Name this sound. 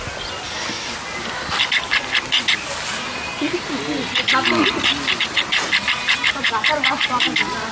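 panting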